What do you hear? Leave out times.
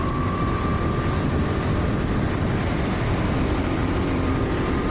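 Go-kart engine running hard, its note holding and gliding through the bends.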